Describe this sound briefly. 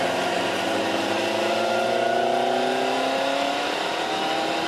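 Honda Hornet 900's inline-four engine heard from on board the motorcycle at speed, its pitch rising and falling repeatedly as the rider accelerates and backs off through the corners, under a steady rush of wind on the microphone.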